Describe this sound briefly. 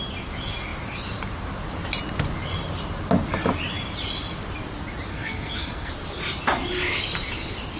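Brass valve spindle and knob of a vintage Max Sievert blowtorch being handled and fitted together by hand: scattered light metallic clicks and taps.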